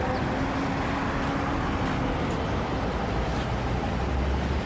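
Steady motor-vehicle noise with a low engine rumble.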